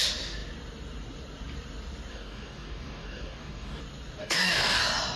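A man's hard breaths out between sets: a quick puff just after the start and a louder, briefly voiced huff near the end, over a steady low hum.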